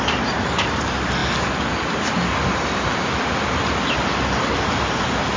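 Steady background of distant city traffic: an even rumble and hiss with no single vehicle standing out.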